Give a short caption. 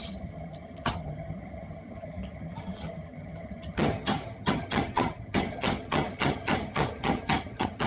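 Kitchen knife chopping through a whole raw chicken on a wooden cutting board: a couple of single knocks.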